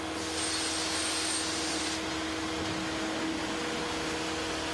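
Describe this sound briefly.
Stromab Matrix F optimising crosscut and notching machine running: a steady motor hum.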